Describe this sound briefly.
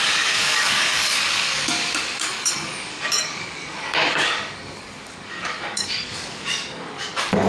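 Sharp metal-on-metal knocks as red-hot steel rod is formed in a clamped jig under a press ram.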